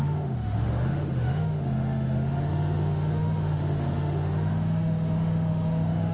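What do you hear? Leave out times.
Rock buggy's engine working under load as the buggy crawls up rock ledges.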